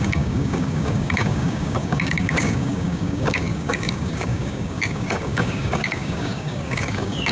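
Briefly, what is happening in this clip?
A myna pecking at crickets, its bill striking sharply and irregularly on the netting, the insects and the plastic cup. A few short bird chirps come in between the pecks.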